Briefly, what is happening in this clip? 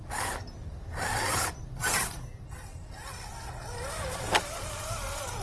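Axial SCX10 III CJ7 1/10-scale electric crawler's motor and gears whining, the pitch wavering up and down with throttle as it crawls with the dig engaged.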